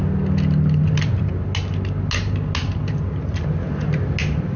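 Plastic parts of a Transformers Studio Series 86 Optimus Prime action figure clicking as hands unclip and shift its panels during transformation: a few soft ticks, then four sharp clicks spread over the last three and a half seconds.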